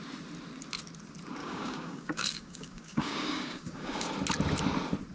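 Handling noises from a freshly landed yellow peacock bass being held and unhooked in a kayak: a series of sharp clicks and scrapes with short stretches of rustling.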